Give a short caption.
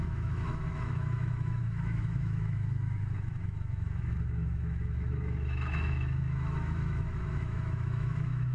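Moto Guzzi Le Mans II's air-cooled 90-degree V-twin running under way on the open road, its note stepping up and down several times as the throttle changes.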